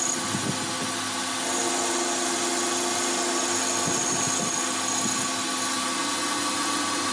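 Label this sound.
lathe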